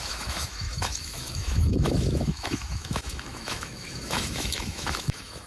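Footsteps and scuffing on sandy ground with scattered clicks, loudest as a low rumbling scuffle about one and a half seconds in. Crickets chirp steadily in the background.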